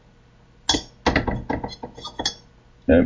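A quick run of light metallic clinks and rattles, with a single click just before: small engine parts, the valves and cylinder head, being handled and set down on a workbench.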